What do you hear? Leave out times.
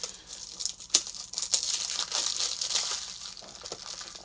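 Baseball trading cards and their cardboard packaging being handled on a tabletop: cards slid, shuffled and stacked.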